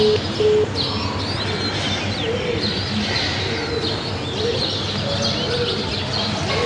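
Mobile phone's call-disconnected tone: short beeps at one steady pitch, about two a second, stopping about half a second in, the sign that the call has dropped. After it, faint background with birds chirping.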